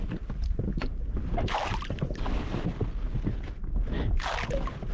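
A small boat being rowed: two strokes splashing through the water about two and a half seconds apart, over a steady wash of moving water.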